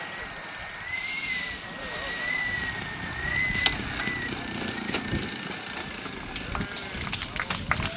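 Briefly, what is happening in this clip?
Moki/Mark M210 35 cc engine of a giant-scale RC P-51 Mustang model running throttled back as it lands and rolls out on grass, with a faint wavering whine.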